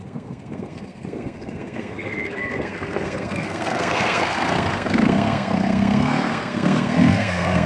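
Yamaha Raptor 700R quad's single-cylinder engine revving under throttle. It grows louder from about three seconds in, rising and falling in pitch as the throttle is worked, and eases off again near the end.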